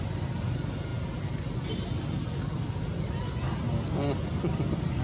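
A steady low rumble, with people's voices coming in during the last second or two.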